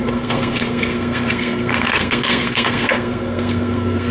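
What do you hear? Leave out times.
Glossy magazine pages being handled and turned: a few short rustles and soft taps scattered through, over a steady faint hum.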